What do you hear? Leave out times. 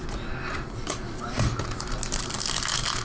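A shiny foil trading-card pack wrapper crinkling and tearing as it is pulled open. There are sharp crackles.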